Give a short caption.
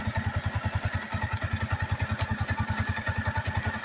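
Yamaha motorcycle engine idling steadily through an aftermarket slip-on muffler, an even, fast low throb with no revving.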